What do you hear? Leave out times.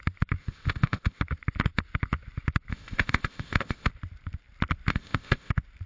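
Wind buffeting the microphone of a helmet-mounted action camera as the rider moves down a ski slope: a loud, dense, uneven stream of short gusts and thumps.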